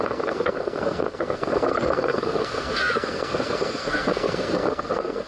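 Strong wind buffeting the microphone, with a large-billed crow giving a short call about halfway through and a fainter second call a second later.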